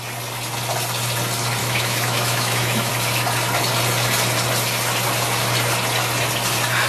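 Steady rush of running water that swells over the first second and then holds even, with a low steady hum beneath it.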